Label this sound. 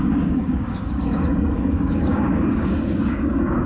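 airplane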